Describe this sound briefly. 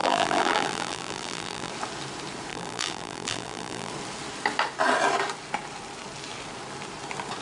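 Water simmering in the deep pan of a BRUNO electric hot plate with a steady bubbling hiss, while a metal turner clinks and scrapes against the pan and a wire rack several times as boiled pretzel dough is lifted out.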